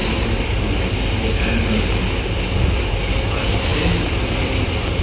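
Low steady rumble of a distant Class 153 diesel railcar's engine, with wind noise on the microphone over it.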